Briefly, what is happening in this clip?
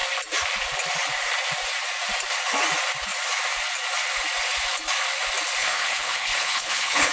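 Cubed potatoes, chickpeas and chopped tomato sizzling steadily in hot oil in a metal kadai, stirred with a metal spatula that gives a few sharp clicks against the pan.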